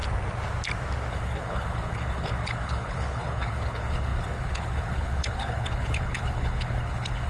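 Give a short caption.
Close-up eating sounds.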